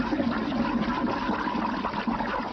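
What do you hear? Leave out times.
Water sloshing and swirling in a barrel as it is stirred by hand and with a stick into a vortex, a dense rushing, churning sound.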